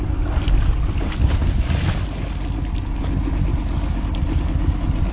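Yamaha 40 outboard motor running at idle with a steady low rumble, with wind on the microphone. About one and a half seconds in there is a brief splashing as the hooked Chinook salmon thrashes at the surface beside the boat.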